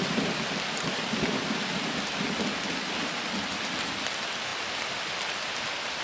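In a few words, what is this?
thunderstorm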